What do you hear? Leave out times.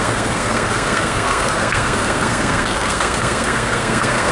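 Steady rain falling, with scattered drips and a few light ticks.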